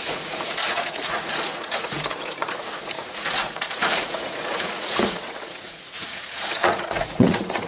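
Polystyrene packing peanuts rustling, crunching and spilling as a long cardboard box is pulled out of a packed shipping carton, with plastic wrap crinkling.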